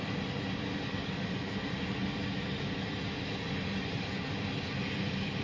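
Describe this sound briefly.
Freight train's cars rolling past over the rails in a steady, continuous low rumble.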